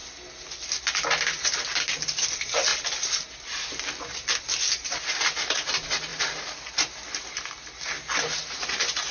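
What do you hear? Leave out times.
Tape and insulation wrapping being peeled and torn by hand off a solar water heater's pipes and valve.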